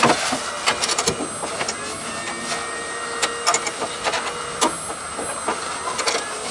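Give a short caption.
Scattered clicks and knocks.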